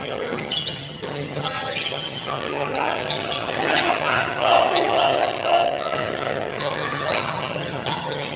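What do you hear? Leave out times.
Live sound of an indoor basketball game: a basketball bouncing on a wooden court, with the voices of people around the court throughout.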